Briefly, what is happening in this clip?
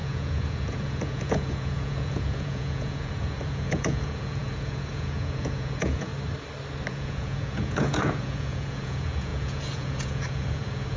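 Creality Ender 3 3D printer's fans humming steadily, with a handful of sharp clicks and taps as the extruder is handled.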